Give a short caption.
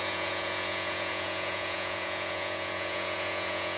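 Engine carbon-cleaning equipment running.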